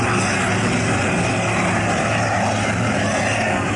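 Mud-bogging jeep's engine running at a steady note under load as it churns slowly through deep mud.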